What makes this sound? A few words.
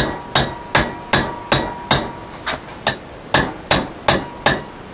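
hammer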